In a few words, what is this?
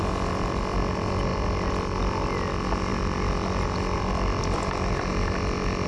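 aerator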